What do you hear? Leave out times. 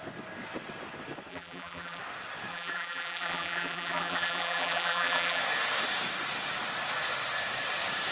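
Airbus A330-243's Rolls-Royce Trent 700 turbofans at take-off thrust during the take-off roll and lift-off.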